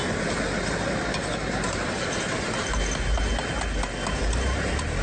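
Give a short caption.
Metal spatula stirring egg bhurji in a large pan, scraping and clinking against the pan's side.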